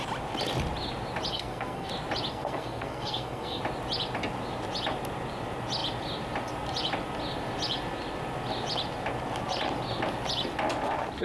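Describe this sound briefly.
A few sharp clicks and knocks from an upholstered door card being pressed and fitted onto a car door, over a steady background with short bird chirps repeating throughout.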